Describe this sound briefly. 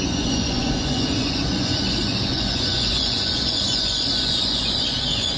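A GWR Hitachi Intercity Express Train runs into the station and brakes to a stop, its brakes and wheels giving a high squealing hiss over the rumble.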